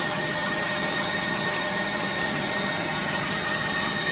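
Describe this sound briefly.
KitchenAid stand mixer motor running steadily, driving the Gourmet Pasta Press attachment as it extrudes noodles.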